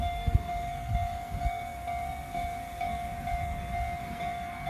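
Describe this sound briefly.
Japanese railway level-crossing warning bell sounding a steady, unbroken tone while the crossing lights flash and the barriers are down, with wind rumbling on the microphone.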